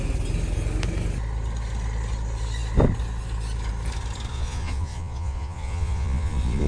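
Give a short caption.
Diesel farm tractor engine running as it tows a trailer loaded with sand, with a low, steady rumble.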